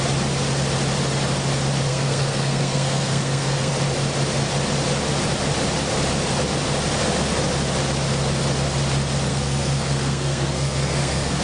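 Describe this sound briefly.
Motorboat engine running at a steady cruising speed.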